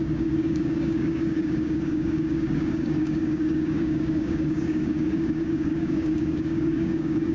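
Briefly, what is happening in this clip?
Boeing 787-9 cabin noise while taxiing: the engines and air-conditioning give a steady rumble with a constant low hum.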